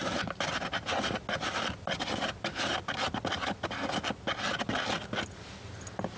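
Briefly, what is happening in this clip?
A plastic wing nut is turned off by hand from the felt-backed trim panel under a car's glovebox. It makes irregular small clicks, with fingers rubbing on plastic and felt.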